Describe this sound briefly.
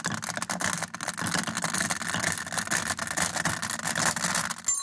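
Steel marbles rolling and clattering through a wooden track into a 3D-printed plastic marble divider and dropping into its channels.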